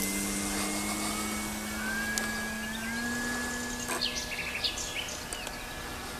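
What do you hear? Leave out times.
E-flite Carbon-Z electric RC model airplane in flight.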